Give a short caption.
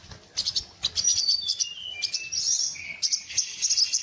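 Caged male olive-backed sunbird (sogon) singing loudly.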